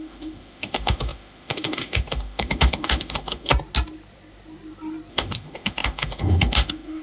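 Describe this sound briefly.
Typing on a computer keyboard.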